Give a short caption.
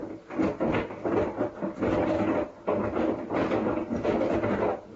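Hoover front-loading washing machine's drum turning a wet load of cottons during the prewash: clothes and water sloshing and slapping in repeated, uneven surges.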